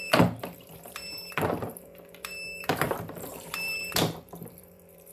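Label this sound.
toy sink pump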